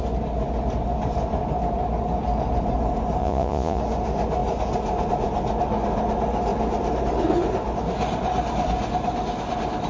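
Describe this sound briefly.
CTA Purple Line train running along elevated track, heard from inside the rear car.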